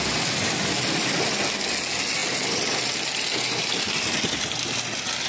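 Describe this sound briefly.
High-pressure washer lance spraying a steady jet of water onto a foam-covered car's bodywork and wheel arch, a continuous hiss.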